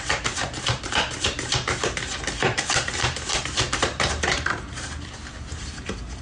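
Tarot cards being shuffled by hand, overhand: a fast run of card slaps and clicks, several a second, that dies away about five seconds in.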